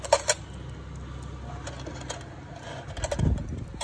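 Metal nail-care instruments clinking against a stainless steel tray: a couple of sharp clinks near the start and a cluster near the end, with a dull thump shortly before the end.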